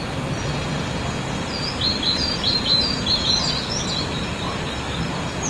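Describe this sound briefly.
Birds chirping: a steady run of many short, high chirps over faint background noise.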